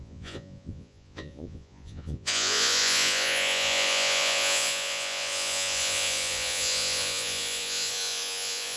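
A few sharp metal clanks from a pipe wrench on a propane tank's valve. Then an angle grinder starts abruptly and cuts through the tank's rusted steel collar with a loud, steady grinding hiss, its motor pitch sagging slowly under the load. It is switched off near the end, its pitch starting to wind down.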